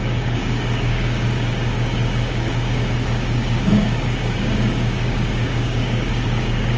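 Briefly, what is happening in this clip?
Steady low mechanical hum with a constant hiss over it.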